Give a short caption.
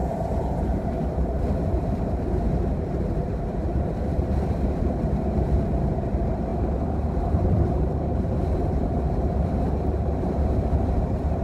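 Road noise inside a car cruising on a motorway: a steady low rumble of tyres and engine that stays even throughout.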